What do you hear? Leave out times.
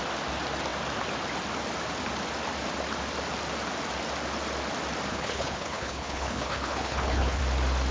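Elwha River rushing over rapids: a steady hiss of fast-moving water.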